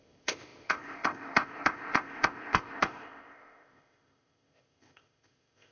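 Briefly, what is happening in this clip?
Hammer striking a steel punch held against the rusted eccentric camber bolt on a Toyota Tundra's lower control arm mount.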